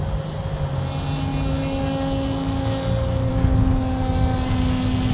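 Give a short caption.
Electric motor and propeller of a large RC flying wing in flight overhead: a Turnigy Trackstar 780KV brushless motor spinning a 12x4 APC prop, giving a steady drone.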